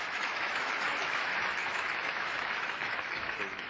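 Large audience in a hall applauding steadily, the clapping easing off near the end.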